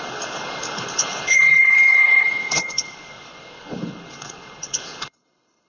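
Mouse clicks over a steady hiss, broken by a loud, steady high-pitched beep that lasts about a second and then fades. Near the end the sound cuts off suddenly into silence.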